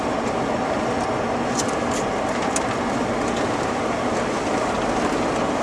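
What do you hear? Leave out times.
Steady road and tyre noise of a truck driving on a wet road, heard from inside the cab, with a few light ticks scattered through it.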